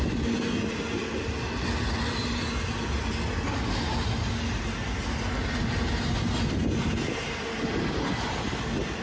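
Cars of an intermodal freight train rolling past at speed: a steady low rumble and rattle of steel wheels on the rails, with one louder knock about six and a half seconds in.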